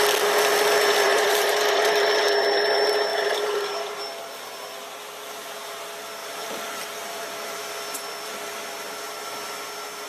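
Bissell Pet Hair Eraser Turbo Rewind vacuum cleaner motor running with a steady whine. About three and a half seconds in it drops noticeably quieter and carries on steadily.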